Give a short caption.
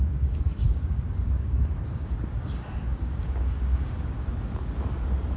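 Outdoor ambience: a steady low rumble with scattered short chirps of small birds.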